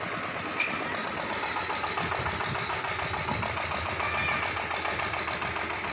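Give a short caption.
Engine of a trailer-mounted borewell drilling rig running steadily with a fast, even pulse, with a few sharp metallic clinks.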